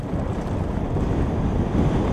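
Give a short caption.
Wind buffeting the microphone on a fast downhill mountain bike descent, a steady low rushing noise, with the rumble of the tyres and bike over a dry dirt trail and a few faint clicks from the bike rattling.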